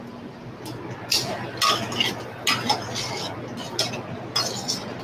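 Metal tongs clinking and knocking against a stainless-steel sauté pan while noodles are tossed in it, about seven sharp clinks spaced irregularly.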